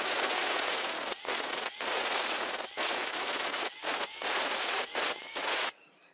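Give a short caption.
Angle grinder grinding the rusty steel face of a hammer head down to bright metal: a harsh rasp over a steady high whine that breaks off briefly several times as the disc is lifted.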